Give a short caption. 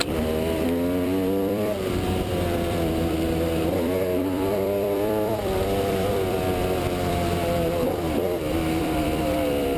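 Off-road dirt bike engine running under way on a rough trail, revs rising and falling constantly with the throttle.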